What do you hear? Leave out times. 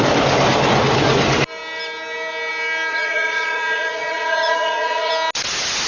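Loud rumbling train noise.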